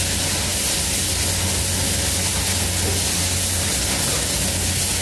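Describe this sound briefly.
Steady industrial noise of a screw-plating factory: a constant loud hiss over a low hum of running machinery and ventilation.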